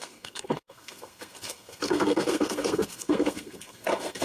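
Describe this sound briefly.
Small metal hinges clicking and clinking as they are picked up and set down.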